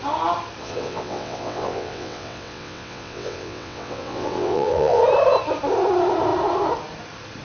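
Chickens vocalizing, with scattered short calls early on and a louder, drawn-out call from about four to six and a half seconds in.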